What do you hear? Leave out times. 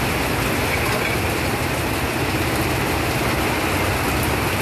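Heavy rain falling, a steady, unbroken hiss.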